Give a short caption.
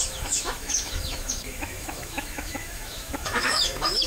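Small birds chirping in quick, short falling notes.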